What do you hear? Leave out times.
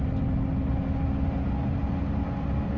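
Scania K270UB bus's rear-mounted 9.3-litre five-cylinder diesel and driveline heard from inside the saloon while under way, a loud rumble with road noise.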